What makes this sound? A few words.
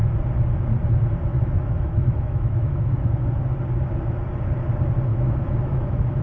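rumble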